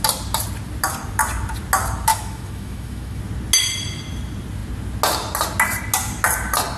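Kitchen utensils knocking and clinking against bowls and dishes. A spaced run of short knocks is followed by one loud ringing clink about three and a half seconds in, then a quicker flurry of knocks near the end.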